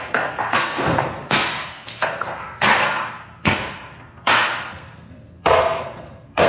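A hammer and then a hatchet striking a polyethylene (plastic) body-armor plate on a concrete floor: about nine hard, irregularly spaced blows, each ringing briefly as it fades.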